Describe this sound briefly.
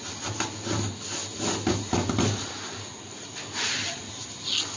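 The sharpened needle point of a circle cutter, ground to a V edge, is dragged round a pivot and scores a groove into a 0.8 mm sunmica laminate sheet.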